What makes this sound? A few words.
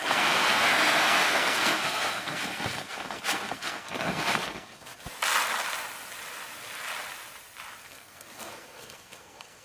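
scraping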